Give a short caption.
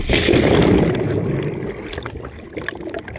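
Water sounds.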